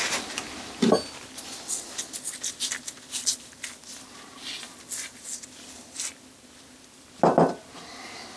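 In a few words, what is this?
paper towel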